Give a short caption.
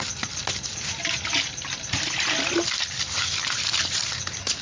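Hands smearing and patting wet mud plaster onto a clay wall.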